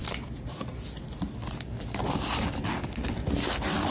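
A sealed trading-card box being opened by hand: wrap and tape tearing and packaging crinkling, with scattered small clicks and scrapes.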